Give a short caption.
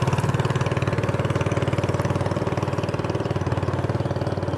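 Small boat engine idling steadily.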